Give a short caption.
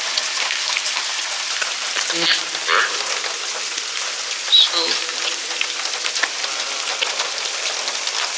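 Echovox ghost-box app on a phone, played through a small round Bluetooth speaker.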